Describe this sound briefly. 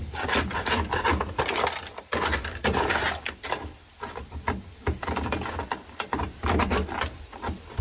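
Irregular scraping and knocking on a car's sheet-metal floor pan as sound-deadening mat, made brittle by dry ice, is pried and chipped off.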